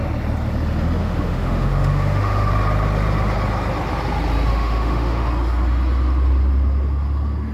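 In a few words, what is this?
bus engine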